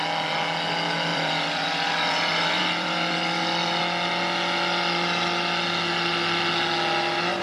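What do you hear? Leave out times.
Off-road 4x4's engine revving high and held under load as it climbs a steep muddy slope.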